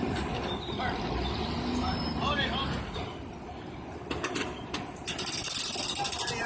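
Boat trailer's hand winch being cranked, its ratchet pawl clicking rapidly from about halfway through. Before that, faint voices in the background.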